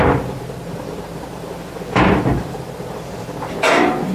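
Three sharp knocks about two seconds apart, each ringing briefly; the middle one is the loudest.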